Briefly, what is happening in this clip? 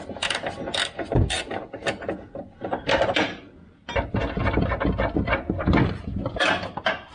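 A ring spanner undoing a front upper control arm bolt.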